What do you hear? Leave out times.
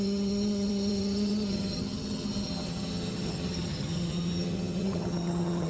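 TBS Discovery quadcopter's electric motors and propellers whining steadily in flight.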